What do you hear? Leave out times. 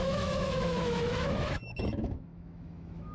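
FPV quadcopter motors whining, their pitch wavering with the throttle.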